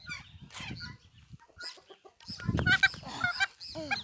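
Domestic rooster giving short squawking clucks as it is caught and held by hand, with bumps from the handling.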